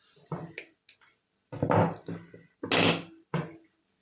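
A few short knocks and clicks from metal jewellery pliers and mother-of-pearl beads handled on the tabletop, a faint one near the start and two louder ones about two and three seconds in.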